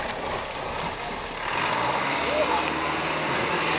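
Land Rover Defender 90 engine running as the vehicle comes down a steep muddy track and drives past; its low, steady engine note comes in more strongly about two seconds in.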